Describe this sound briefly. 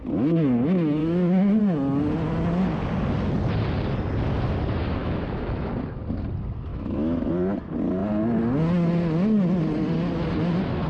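Yamaha YZ 144 two-stroke motocross bike engine revving up and down under changing throttle, its pitch climbing and falling again and again, with sudden short drops in revs a few times as the throttle is chopped.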